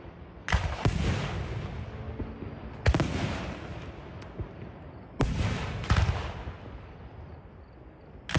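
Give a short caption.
Aerial firework shells bursting.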